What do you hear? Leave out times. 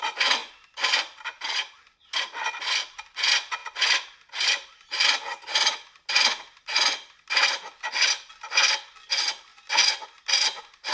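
Hook tool shaving the inside of a wooden bowl on a foot-powered pole lathe: a rasping cut on each down-stroke of the treadle, in a steady rhythm.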